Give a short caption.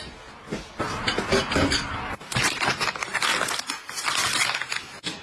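Ceramic bowls and plates clinking and clattering as they are stacked, with chopsticks knocking against them in scattered, separate hits.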